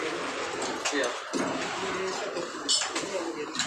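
Indistinct voices talking in the background over steady outdoor noise.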